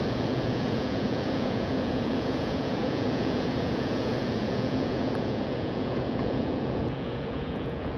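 Chicago 'L' elevated train running over the steel track structure: a loud, steady rumble with a faint hum, easing off a little about six and a half seconds in.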